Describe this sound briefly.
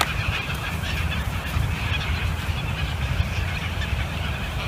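Seabirds calling in the distance: many short overlapping calls.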